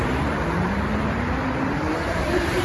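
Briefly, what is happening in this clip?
Steady road-traffic noise from a busy multi-lane road below, a constant rumble of passing cars.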